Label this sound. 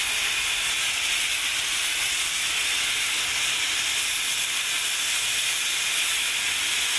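steam locomotive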